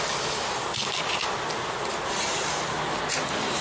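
A few light clicks over a steady hiss as an earthed screwdriver blade is worked under the anode cap of a Commodore 1084S monitor's picture tube. One sharper click comes about a second in. There is no loud discharge crack: the tube holds little or no charge.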